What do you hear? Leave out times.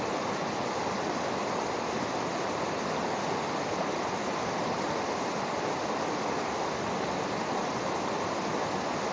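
Shallow river rushing over rocks: a steady, even rush of flowing water.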